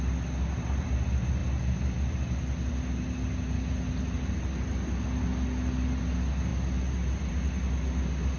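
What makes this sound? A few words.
road traffic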